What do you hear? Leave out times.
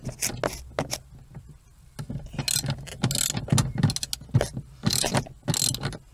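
Socket ratchet clicking as its handle is swung back and forth, undoing the 10 mm bolts that hold an accelerator pedal. The clicking comes in two long spells.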